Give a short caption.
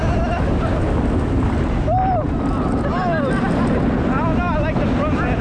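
Wind rushing over the microphone and a steady low rumble from a moving roller coaster.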